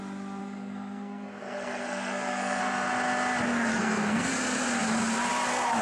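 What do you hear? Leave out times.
Hill-climb hatchback race cars, an Opel Corsa and Renault Clios, driven flat out one after another: engines revving high and dropping in pitch at each gear change, with tyre squeal in the bends.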